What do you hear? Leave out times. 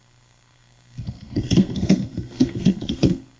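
Computer keyboard keys clicking. There are two single keystrokes early.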